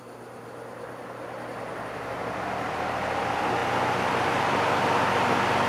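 1969 Markel box fan with its RMR motor, set to reverse on high, coming up to speed. The rushing of air swells over about four seconds, then holds steady with a faint whine on top.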